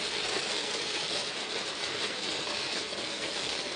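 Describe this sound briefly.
Heavy tropical rain falling on a car's roof and windshield, heard from inside the cabin: a dense, steady hiss with a low road and engine hum underneath.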